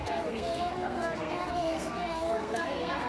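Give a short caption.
Young children's voices talking and calling out over one another, a continuous overlapping chatter with no single clear speaker.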